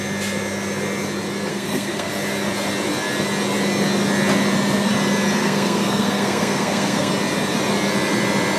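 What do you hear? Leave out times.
Steady mechanical hum and rumble inside a Trenitalia train carriage.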